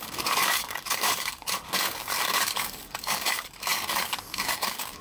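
Loose metal crimp terminals and stake-on connectors clinking and rattling in a plastic compartment organizer as a gloved hand sifts through them, a dense run of small irregular clicks.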